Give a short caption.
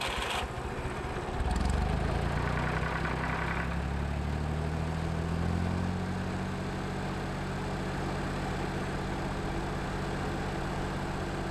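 Ford 3000 tractor's three-cylinder gasoline engine being started: the starter cranks briefly.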